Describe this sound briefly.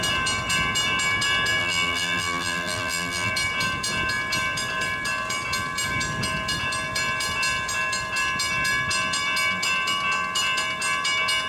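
Freight cars of a Union Pacific manifest train rolling past: flatcars loaded with concrete ties and covered hoppers, their wheels rumbling and clacking over the rail joints. A grade-crossing bell rings steadily over it.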